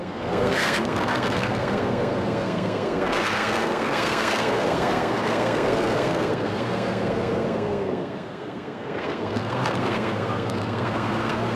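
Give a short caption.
Heavy wind buffeting on the microphone of a kite-lifted camera, with a low droning buzz, in two long loud stretches.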